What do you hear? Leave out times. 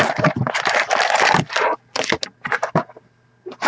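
Foil wrapper of a hockey trading-card pack being torn open by hand: crinkling and ripping in several bursts with short pauses between them.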